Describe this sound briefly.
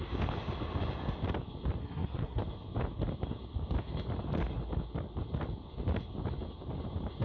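A train running along the track, heard from aboard: a steady low rumble with many irregular sharp knocks as the wheels clatter over the rails.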